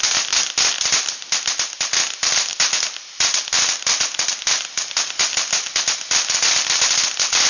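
Ground fountain firework spraying sparks with fast, dense crackling, dipping briefly about three seconds in.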